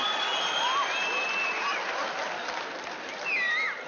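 Theatre audience applauding and laughing, fading after about two and a half seconds; a short call rises near the end.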